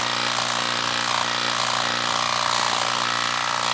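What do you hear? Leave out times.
Milwaukee M18 Fuel half-inch compact impact wrench hammering steadily at full power as it backs an 8-inch lag bolt out of a log.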